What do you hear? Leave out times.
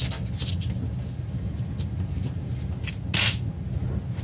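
Unboxing handling noises: rustling and scraping of cardboard packaging and a card booklet, with several sharp knocks as pieces are set down on the table, over a steady low hum.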